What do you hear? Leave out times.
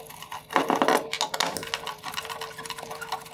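Dense clicking and metallic clinking as a hand screwdriver backs out T25 Torx screws from a headlight's metal reflector housing and the loose metal parts are handled.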